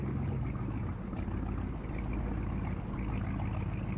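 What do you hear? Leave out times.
Motorboat engine running steadily as the boat cruises, a low hum with water and wind noise over it.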